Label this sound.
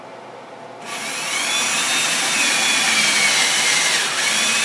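power drill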